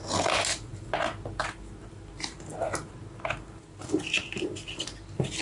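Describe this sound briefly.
Hands tearing open a shipping parcel: tape and packaging ripped and crinkled in short bursts.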